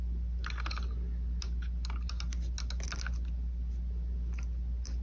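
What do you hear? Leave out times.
Scattered light clicks and taps of fingers handling a small plastic toy car, several in quick runs early on and a few single ones later, over a steady low hum.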